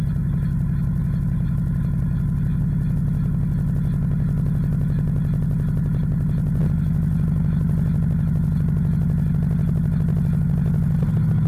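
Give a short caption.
LG washing machine running mid-cycle, heard from inside the drum: a loud steady motor hum whose pitch steps to a new level several times, with a brief knock at some of the changes.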